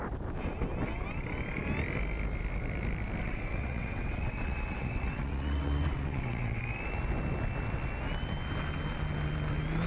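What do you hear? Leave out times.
Multiplex FunCub's electric motor and propeller close to the microphone. It is throttled up in steps.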